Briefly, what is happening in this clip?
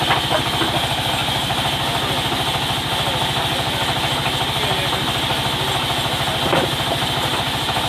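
Belt-driven band sawmill running steadily with a constant high whine while a teak slab is pushed through the blade.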